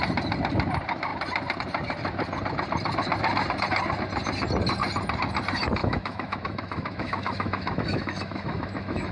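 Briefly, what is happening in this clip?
Caterpillar D5N crawler bulldozer's diesel engine running steadily under load, with rapid clanking from its steel tracks as it moves over the earth. The engine note shifts a few times as it works.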